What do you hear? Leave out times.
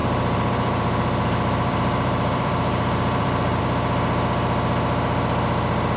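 Onan MEP-003A 10 kW military diesel generator running.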